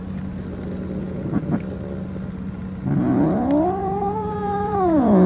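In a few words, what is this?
cat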